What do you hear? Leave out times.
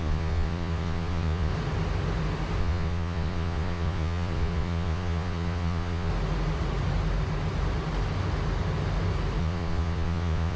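Airbus A319 flight deck in descent with the engines at idle thrust: a steady, loud rush of air with a strong low rumble beneath it.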